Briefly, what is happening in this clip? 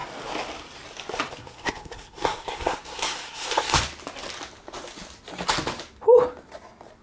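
Hands unpacking a cardboard kit box: irregular rustling and crinkling of plastic wrapping and paper with light knocks as the wrapped canvas roll and drill bags are pulled out and set down.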